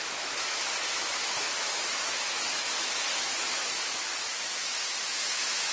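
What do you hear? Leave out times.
Waterfall pouring and splashing onto rock: a steady, even rushing hiss that dips slightly in level a few times.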